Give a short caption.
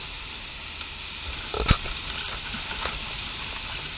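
A car driving slowly, heard from inside the cabin: a steady low rumble of engine and road under a steady high hiss.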